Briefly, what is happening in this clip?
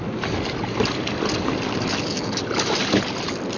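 Wind buffeting the microphone and choppy sea water slapping against a small boat's hull, a steady rushing noise with scattered small clicks and knocks.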